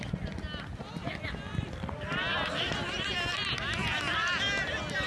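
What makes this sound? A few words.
players shouting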